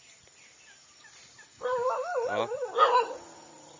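A dog whining in a high, wavering pitch for about a second and a half, starting nearly two seconds in.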